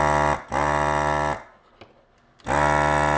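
Electric desoldering gun's vacuum pump buzzing in three bursts of about a second each, the last after a short pause, as it sucks solder from the leads of a failed capacitor on the power supply board.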